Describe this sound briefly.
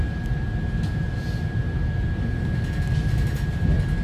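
ET2M electric train heard from inside its passenger car: a steady low rumble with a constant high whine, a few heavy thuds and a patch of clicking, the level slowly rising.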